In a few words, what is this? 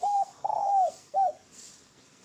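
spotted dove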